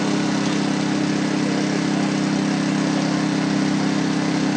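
Engine idling steadily, a low even hum.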